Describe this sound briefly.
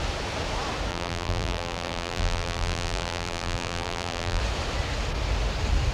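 Steady rushing outdoor noise with a fluctuating low rumble, like wind buffeting a camcorder microphone.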